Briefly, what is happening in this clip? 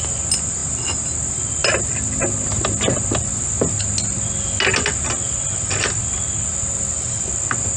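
Scattered light metallic clicks and taps as hex-head screws are worked loose from the rollers of an automatic dynamic cone penetrometer, over a steady high-pitched insect drone.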